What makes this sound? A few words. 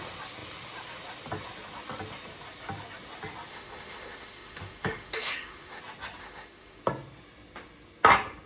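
sizzling pot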